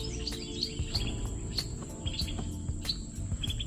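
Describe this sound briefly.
Insects singing steadily in a high, even tone with fast regular pulses, while a bird gives short chirps over and over.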